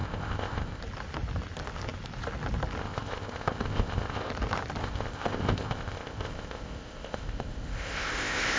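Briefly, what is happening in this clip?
Steady rain falling on rock.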